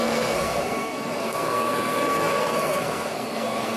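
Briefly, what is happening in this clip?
1930s Norca Dustette 8015 hand vacuum running with a steady motor whine over the rush of its suction.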